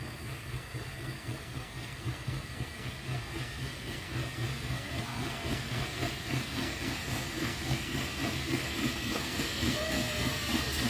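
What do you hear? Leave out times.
Union Pacific Big Boy 4014, a 4-8-8-4 articulated steam locomotive, passing overhead, its exhaust chuffing in a fast rhythm and growing louder as it approaches.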